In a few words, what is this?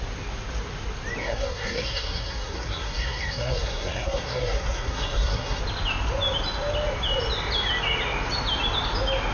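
birds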